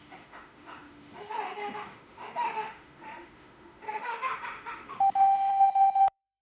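A baby laughing and babbling. Near the end comes a steady beep-like tone of about a second, which cuts off suddenly.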